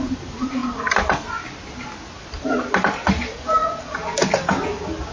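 Computer keyboard keys and mouse clicks in short groups of two to four strokes, with a quiet gap about two seconds in, as values are typed into a table's cells.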